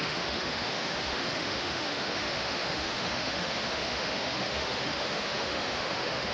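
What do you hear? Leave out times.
Stream water rushing down a small cascade over rock slabs.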